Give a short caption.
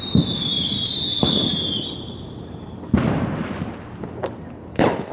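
Aerial fireworks bursting.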